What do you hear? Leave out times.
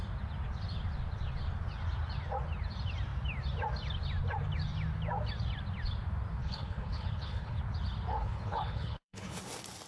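Outdoor camera-mic sound in dry scrubland: a steady low rumble of wind on the microphone, with birds chirping throughout and giving short repeated calls.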